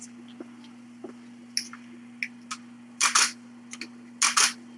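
Camera shutter firing twice, each shot a quick double click, about three seconds in and again a second later, with a few fainter clicks scattered around them. A steady electrical hum runs underneath.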